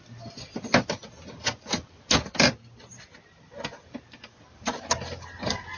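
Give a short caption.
Irregular sharp clicks and knocks of wire connectors being unplugged from an LED TV's circuit boards and tools and parts handled against its metal back panel.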